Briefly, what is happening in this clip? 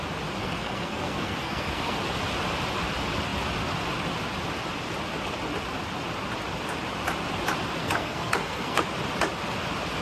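Steady rain falling.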